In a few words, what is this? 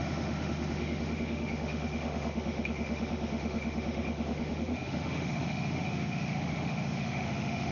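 car engine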